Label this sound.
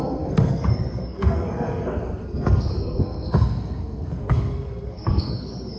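basketball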